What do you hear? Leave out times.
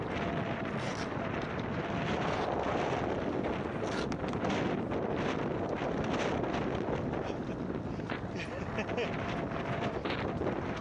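Wind buffeting the microphone of an open-topped velomobile at about 14 mph over steady tyre and road rumble, with a faint wavering whine that comes and goes.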